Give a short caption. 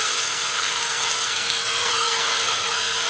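Sawmill band saw running, its blade sawing lengthwise through a log on the carriage.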